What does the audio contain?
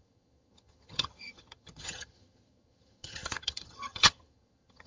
Cassette tape handling / creaky hinge of cassette tape case / fingers taping on plastic / shaking tape
Recorded with Zoom H6N + Rode NTG2
cassette, cassette-tape, tape